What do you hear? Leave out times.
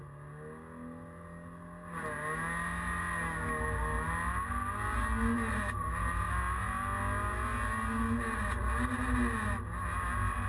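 Peugeot 106 rally car's four-cylinder engine heard from inside the cabin.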